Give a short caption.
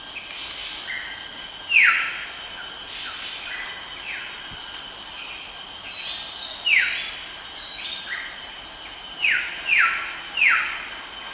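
A bird calling with loud, short notes that slide down in pitch, now singly, now two or three in quick succession, over a steady high-pitched drone of insects.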